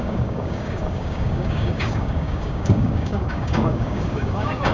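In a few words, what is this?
wind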